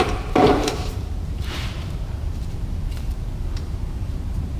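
Hands and tools working on top of a car engine: a couple of sharp clicks, then a louder knock about half a second in, followed by a few faint ticks as parts are handled.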